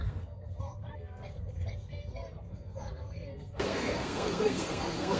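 Low rumble with faint voices in the distance. About three and a half seconds in, an abrupt cut to the dense, overlapping chatter of a crowd.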